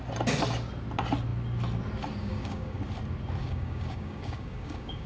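A few sharp clicks and a short scrape of metal shock parts being handled and screwed together, over a steady low hum.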